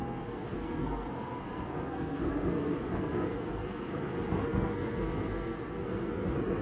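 Seoul Line 5 subway train heard from inside the car as it pulls out of the station and speeds up into the tunnel. A faint motor whine rises in pitch at the start, under steady running noise that grows a little louder.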